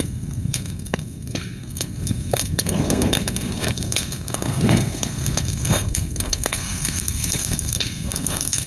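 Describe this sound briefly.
Log campfire burning, with irregular sharp crackles and pops from the burning wood.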